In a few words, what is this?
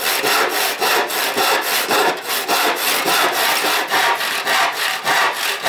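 handsaw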